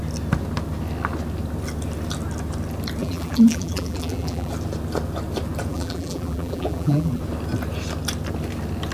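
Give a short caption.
Close-up eating sounds of smoked fish, rice and boiled vegetables eaten by hand: wet chewing with many small mouth clicks, over a steady low room hum.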